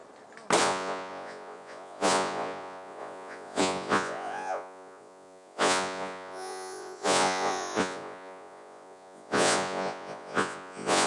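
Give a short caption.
Fireworks shells bursting one after another at irregular intervals, about eighteen sharp bangs, each with an echoing tail.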